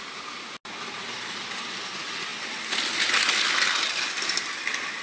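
Battery-powered Plarail toy train running fast on blue plastic track, its motor, gears and wheels making a steady whirr. It grows louder about three seconds in as it passes close, then eases off. The sound is briefly cut off just before a second in.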